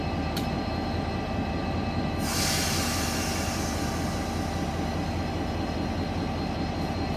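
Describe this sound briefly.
DFB-class diesel-electric locomotive idling: a steady low engine drone with several held tones.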